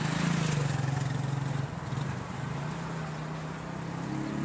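A car engine running close by, steady in pitch, over street traffic noise.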